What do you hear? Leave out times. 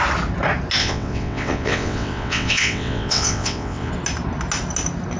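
Glass seasoning jars being picked up and clinked, and a jar's lid twisted off and set down on a granite countertop.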